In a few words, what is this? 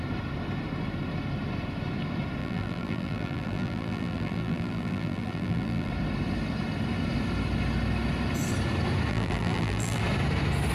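train horn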